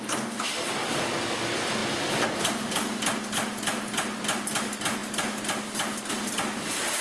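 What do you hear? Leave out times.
Amada Pega 244 CNC turret punch press punching holes in sheet metal.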